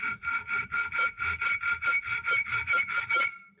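Hacksaw cutting into metal stock held in a bench vice: quick, short back-and-forth strokes, several a second, with the thumb guiding the blade to start the notch, over a steady ringing tone. The sawing stops about three and a half seconds in.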